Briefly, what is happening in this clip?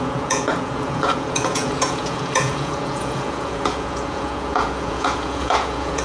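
Silicone spatula stirring chicken strips and onions in a nonstick frying pan.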